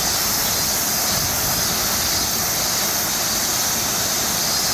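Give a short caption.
Steady, even hiss of outdoor background noise with faint voices mixed in.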